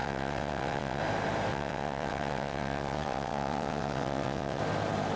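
Paramotor engine and propeller running at a steady throttle in flight, an even drone with a hiss of rushing air on top.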